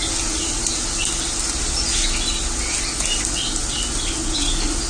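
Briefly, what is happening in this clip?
Crêpe cooking in a hot non-stick frying pan: a faint steady sizzle with small scattered pops, over a low steady hum.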